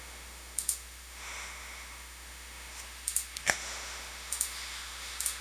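Computer mouse clicks, mostly in quick press-and-release pairs, about four times, with one louder single tap about three and a half seconds in, over a faint steady low electrical hum.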